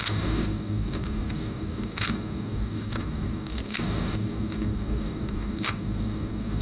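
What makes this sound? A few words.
plastic tray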